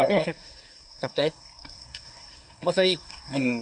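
Crickets chirring in one steady high-pitched note throughout, with short stretches of talk over them.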